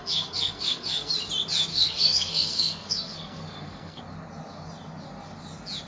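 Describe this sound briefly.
Weaver birds chattering at their nest colony.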